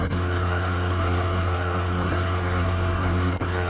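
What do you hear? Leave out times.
New Holland tractor's diesel engine idling steadily, left running while the baler's PTO shaft is unhooked.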